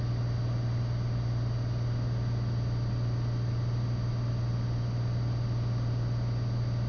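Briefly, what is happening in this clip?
Cessna 182 Skylane's engine and propeller in flight, a steady, unchanging low drone.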